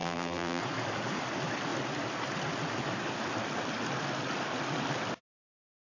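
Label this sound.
stream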